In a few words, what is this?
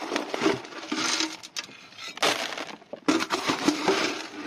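animal feed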